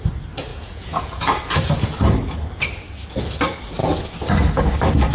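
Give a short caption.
Flat screwdriver prying a VW Golf Mk7 rear brake caliper off its carrier.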